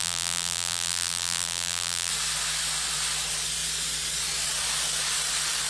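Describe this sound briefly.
Dustless wet abrasive blaster nozzle spraying water and abrasive onto asphalt as a loud, steady hiss, stripping spilled paint, with a steady low hum underneath.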